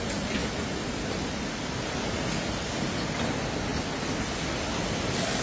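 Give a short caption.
Jute-mill machinery running.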